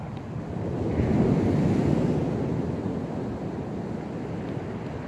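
Sea waves breaking and washing onto the beach: one surge of surf swells about half a second in and then fades back to a steady wash.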